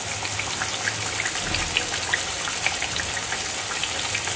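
Sugar syrup boiling in a steel pot: a steady fizz with many small irregular pops as the bubbles burst. The syrup has been cooked to one-thread consistency.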